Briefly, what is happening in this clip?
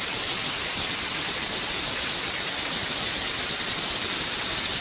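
Simulated Nano 2000 metallographic grinder-polisher running, with a metal specimen held on its spinning abrasive wheel: a steady, high-pitched hiss.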